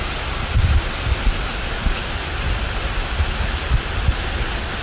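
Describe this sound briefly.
Small mountain spring water trickling and splashing from a rock face and a bamboo spout onto stones: a steady hiss. Occasional low thumps sound under it.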